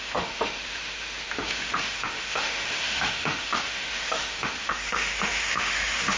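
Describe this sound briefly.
Sliced onion sizzling in a frying pan while a spatula stirs and scrapes it, with many sharp clicks of the spatula against the pan.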